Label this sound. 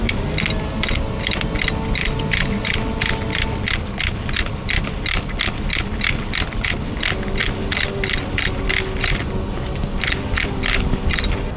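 trimmer head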